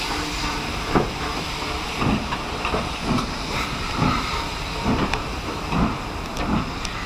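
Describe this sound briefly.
LMS Black Five 4-6-0 steam locomotive starting a passenger train.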